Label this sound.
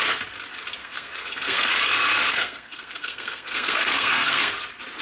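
quilting machine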